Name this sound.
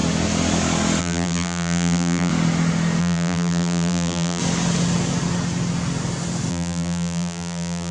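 vehicle engine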